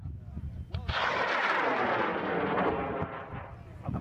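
High-power solid-fuel rocket motor igniting and lifting off: a loud rushing roar starts suddenly about a second in, holds for about two seconds, then fades as the rocket climbs away.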